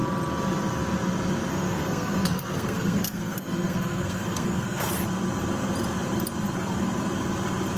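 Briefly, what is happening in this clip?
A machine running steadily with a low hum.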